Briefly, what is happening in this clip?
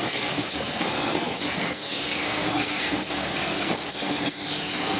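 Automatic hardcover board case making machine running continuously with a loud, steady mechanical clatter.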